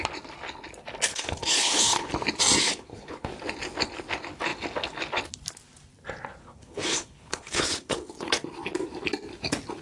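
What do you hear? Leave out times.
Close-miked eating sounds: wet chewing and smacking of a steamed dumpling and noodles.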